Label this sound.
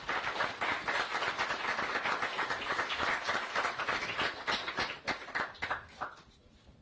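applause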